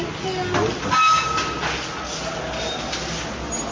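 Indistinct background voices over a steady room hum, with a brief sharp sound about a second in.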